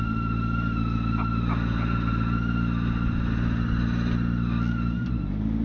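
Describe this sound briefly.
A transporter's hydraulic liftgate whining steadily as it lowers a car, over a steadily idling engine.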